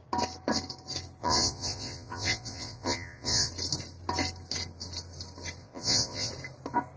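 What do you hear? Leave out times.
Wooden spatula stirring and scraping cashews around a dark wok-shaped pan: a run of irregular scraping strokes with the nuts rattling against the metal, over a low steady hum.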